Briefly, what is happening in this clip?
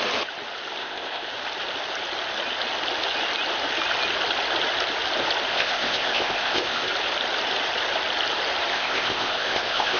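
Shallow, fast stream running over stones and rocks, a steady rush of water.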